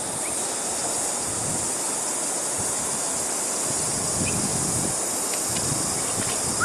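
Wind buffeting the microphone with a steady high insect hum over it, and two short rising chirps near the end.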